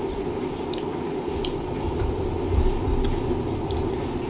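Chewing and crunching of crispy butter-fried kale chips, with a few sharp crackles, over a steady low hum.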